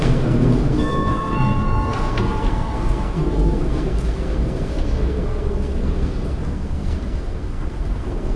berlin, john-f.-kennedy-platz: townhall - the city, the country & me: townhall, citizen centre
ambience of the hall in front of the citizen centre
the city, the country & me: october 29, 2014
Berlin, Germany, 29 October 2014, ~10:00